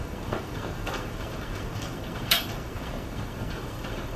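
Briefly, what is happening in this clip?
Scattered light clicks and taps from handling bicycle parts and tools at the handlebars during assembly, irregularly spaced.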